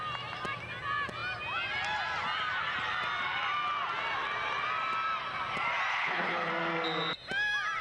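Many high-pitched women's voices shouting and calling over one another on a lacrosse field, mixed with crowd noise.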